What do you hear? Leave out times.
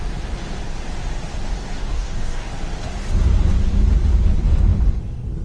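Cabin sound of a Tesla Model 3 Performance at about 50 mph on wet tarmac.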